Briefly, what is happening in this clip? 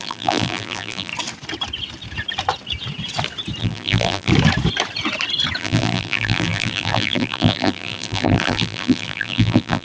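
Young quail chirping faintly in a brooder box, with scattered light taps and knocks.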